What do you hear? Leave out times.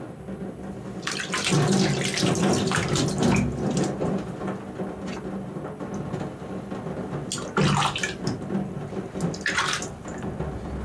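Water splashing and trickling from a soaked whetstone as it is handled and set on its holder over the sink.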